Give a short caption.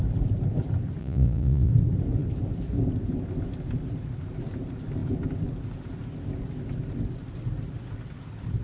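Rolling thunder.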